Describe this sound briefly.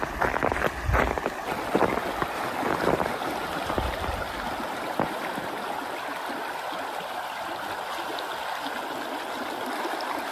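Snowmelt creek flowing under the snowpack, heard through an open hole in the snow bridge as a steady rush of water.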